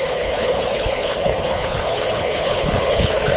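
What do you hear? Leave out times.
Jet airliner engines running, a steady roar with a faint whine above it. Wind buffets the microphone in the first part. The sound changes abruptly a few times, as at cuts between shots.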